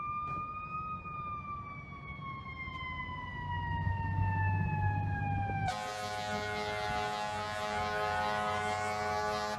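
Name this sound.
fire truck siren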